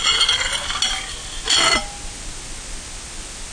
METLImpt Sai Weapon Foley Light, Tap, Gentle
I recorded my Sai to get a variety of metal impacts, tones, rings, clangs and scrapes.
impact, metal, strike